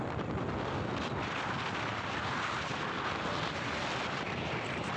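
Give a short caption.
Wind buffeting the microphone of a moving motorcycle, a steady loud rush with the ride's engine and road noise mixed in underneath.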